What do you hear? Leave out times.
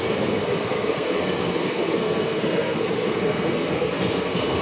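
Passenger train running on the line, heard from on board: a steady rumble of the coach with wheels clicking over rail joints.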